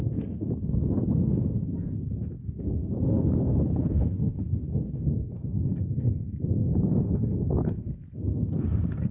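Hoofbeats of a pair of racing bullocks and their light cart running over ploughed ground, within a continuous low rumbling noise that rises and falls.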